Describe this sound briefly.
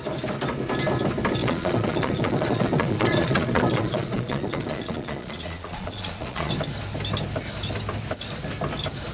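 Twin-cylinder steam engine of a 1912 Waterous 12-ton road roller running steadily, with the rhythmic clatter of its crank and valve gear and a light steam hiss.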